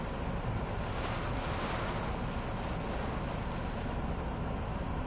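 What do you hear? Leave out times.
Hurricane-force wind and heavy rain heard from inside a car, blowing steadily against the vehicle.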